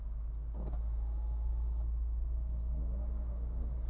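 Car engine running with a steady low drone inside the cabin, growing louder as the car pulls away from standstill. A short rising-and-falling tone sounds near the end.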